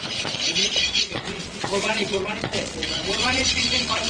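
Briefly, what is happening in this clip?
Butcher's knife striking a wooden log chopping block while cutting up a goat shoulder.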